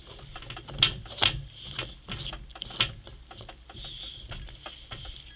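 Screw cap of a home water carbonator bottle being twisted on by hand: a run of irregular clicks and ratchet-like ticks, with a few louder knocks about a second in and about three seconds in.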